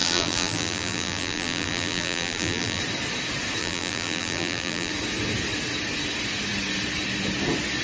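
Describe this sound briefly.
High-pressure water jets spraying inside and outside inverted 5-gallon bottles in a bottle rinsing and washing machine: a steady hissing spray over a thin, steady high whine.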